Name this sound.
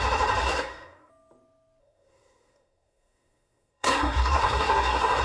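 engine starter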